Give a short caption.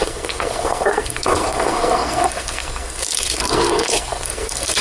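Close-miked eating: spicy instant noodles slurped and chewed wetly, with crunchy bites of crisp hash brown.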